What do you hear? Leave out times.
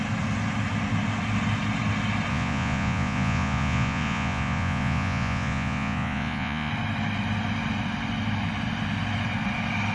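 Distant tractor engine running steadily under load while mowing grass, a low even hum that slowly fades as the tractor moves away.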